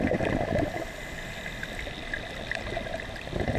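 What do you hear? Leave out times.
Underwater sound of scuba divers' regulators.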